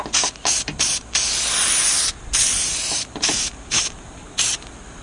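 Aerosol can of silicone spray hissing in a run of short squirts, with two longer sprays of about a second each in the middle, lubricating the door's window channel so the glass slides smoother.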